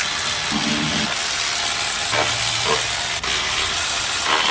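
Steam and air hissing steadily out of the cracked-open coolant bleeder screw on a hot BMW M30B35 straight-six after a long run, as the cooling system is bled.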